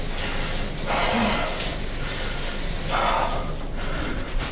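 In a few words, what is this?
shower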